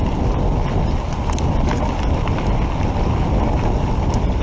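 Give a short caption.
Steady low rumble of wind buffeting the microphone of a camera riding on a mountain bike along a dirt road, mixed with the bike's rolling noise.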